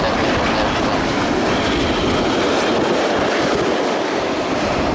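Steady engine noise from an Airbus A330-900neo's Rolls-Royce Trent 7000 turbofans as the airliner comes in to land.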